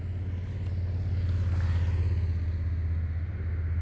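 Low steady rumble that swells to its loudest about two seconds in and eases off slightly toward the end.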